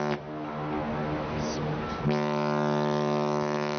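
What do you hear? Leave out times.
Liberty of the Seas' ship horn sounding two long, loud, deep blasts.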